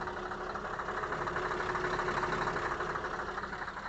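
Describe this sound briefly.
Scania R500 V8 diesel truck engine idling steadily.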